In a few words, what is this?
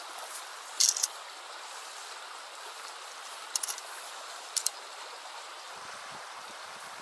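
river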